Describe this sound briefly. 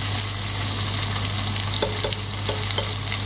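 Sliced onions and whole spices sizzling steadily in hot oil in a non-stick pot as they are stirred with a silicone spoon, at the bhuna (sauté) stage of a curry base.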